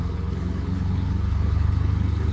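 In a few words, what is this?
rumble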